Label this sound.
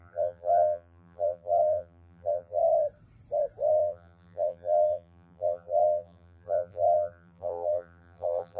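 dove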